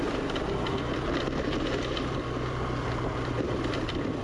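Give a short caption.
Yamaha Fascino scooter's single-cylinder engine running steadily under way, with wind rushing over the microphone.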